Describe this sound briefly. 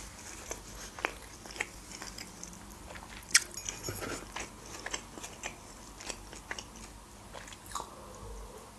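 Close-miked chewing and mouth sounds of someone eating a sushi roll, with many small wet clicks scattered throughout.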